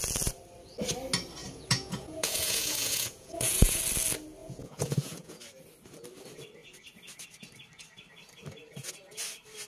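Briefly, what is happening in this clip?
Electric arc welding of steel brake shoes.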